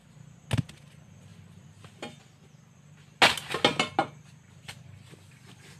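Long-handled metal digging bar chopping into the base of a Kim Sung bamboo shoot: one sharp blow a little under half a second in, then a quick run of several loud, cracking strikes about three seconds in, and one more soon after.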